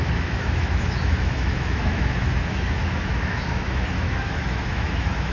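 Steady low outdoor rumble with no distinct events, with a faint high chirp or two.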